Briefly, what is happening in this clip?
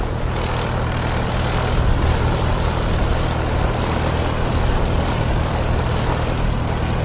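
Airplane engine drone: a steady low hum under a broad rushing noise.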